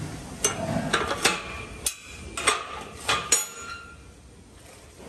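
A run of sharp metallic clanks and knocks, each with a short ring, from steel pipe cattle-pen railings being struck. About seven knocks come between a half and three and a half seconds in, and it then goes quieter.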